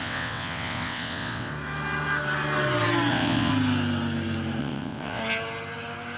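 Sport motorcycles passing at speed, their engines running high. The loudest bike goes by about three seconds in, its engine note falling in pitch as it passes.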